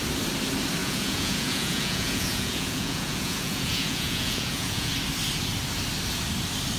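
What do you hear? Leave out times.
Steam-hauled heritage train running along the line, heard from a carriage window: a steady rumble of wheels on rails.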